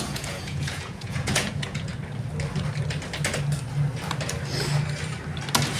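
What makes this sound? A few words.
computer keyboard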